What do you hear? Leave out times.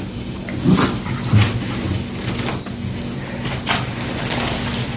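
Scuffling at a cardboard box: a handful of sharp knocks and scrapes on the cardboard as a cat inside it, a small dog outside and a toddler's hands paw at it.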